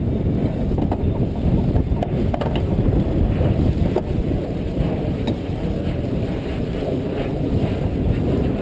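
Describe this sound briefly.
Wind rumbling steadily on the microphone aboard a racing sailboat, mixed with water rushing and splashing along the hull, with a few faint clicks.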